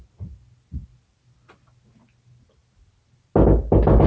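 Footsteps coming up a flight of stairs: three soft, low thumps about half a second apart, then quiet. A much louder sound cuts in near the end.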